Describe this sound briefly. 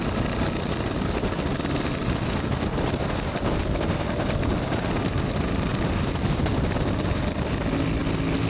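Vintage two-stroke Lambretta and Vespa scooter engines running at cruising speed on the move, with wind rushing over the microphone.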